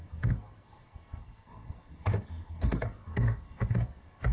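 Computer keyboard being typed on: single, irregular keystrokes, sparse at first and then coming in a quicker run of several keys.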